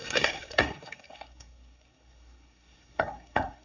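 Liquid pouring and splashing for about a second and a half, fading out, followed by two short knocks a little after three seconds in.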